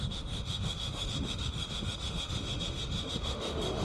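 Abu Garcia Ambassadeur 5000 baitcasting multiplier reel clicking rapidly and evenly, about nine clicks a second, as its handle is cranked to reel in a hooked small rock cod.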